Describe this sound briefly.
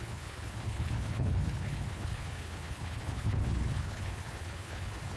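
Steady rain falling.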